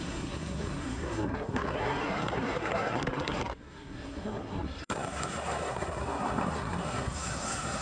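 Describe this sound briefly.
Motorcycle engine running on the move, under a heavy wind rumble on the microphone; the sound cuts out briefly a few times.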